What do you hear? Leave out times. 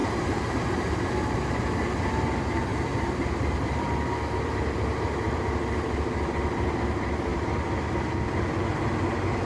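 GE CC206 diesel-electric locomotive's V12 engine running as the locomotive moves off.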